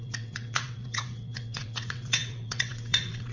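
A spoon stirring yogurt and dry green tea together in a cut-glass bowl, clicking and scraping against the glass in short, irregular taps, several a second.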